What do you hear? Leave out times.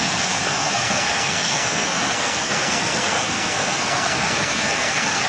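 Flash-flood water rushing in a torrent across a road below a waterfall: a steady, loud rush of water.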